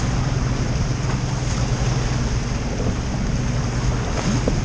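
Outboard motor running steadily as the boat moves along, a constant low hum, with wind and rushing water from the wake.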